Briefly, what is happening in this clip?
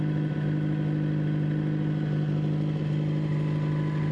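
Historic rally car's engine idling steadily at close range.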